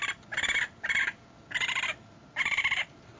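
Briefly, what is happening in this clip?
Raccoon calling.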